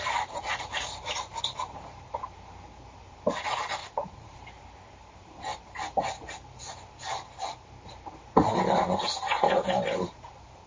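Broad felt tip of a Copic Wide marker rubbing back and forth on paper, filling in a large area: a run of short quick strokes, a few scattered strokes, then a longer stretch of continuous scrubbing near the end. Faint.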